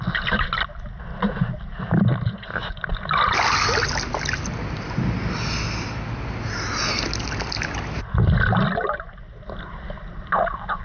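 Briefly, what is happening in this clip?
Muffled underwater sound in a swimming pool: a low rumble with bubbling and gurgling, and scattered small knocks and rustles as hands handle a phone box, its packaging and the phone.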